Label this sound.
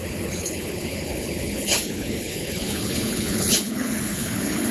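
truck engine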